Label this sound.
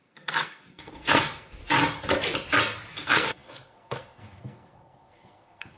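wood scraping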